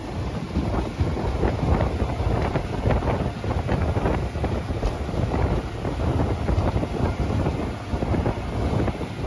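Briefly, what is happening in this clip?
Wind buffeting the microphone in irregular gusts as a fishing boat runs at speed, with the boat's running noise underneath.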